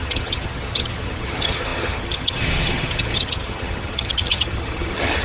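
Typing on a computer keyboard: short, irregular runs of key clicks with brief pauses between words.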